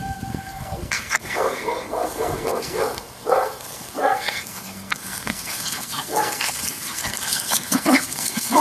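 Puppies yipping and barking in short, scattered calls as they play-fight.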